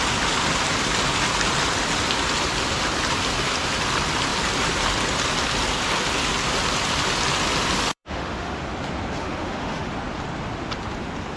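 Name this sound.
rushing noise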